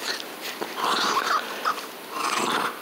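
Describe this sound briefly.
Puppy biting and chewing on a rubber ball held in a hand, with many small clicks and snaps of teeth on rubber.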